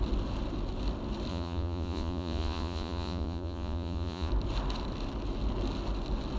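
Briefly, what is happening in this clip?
A car driving on an expressway through typhoon weather: a steady roar of tyre, wind and rain noise over a heavy, constant low rumble.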